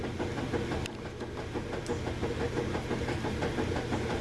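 Steady hum of an electric motor running, most likely the dog grooming blower, with a couple of faint clicks about one and two seconds in.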